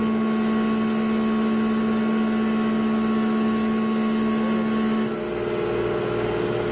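Tormach PCNC 1100 CNC mill running steadily while it faces an aluminum plate under flood coolant: a loud machine whine with a steady hum under it. About five seconds in, the pitch of the whine changes. Just before the end the noise drops away suddenly as the machine stops.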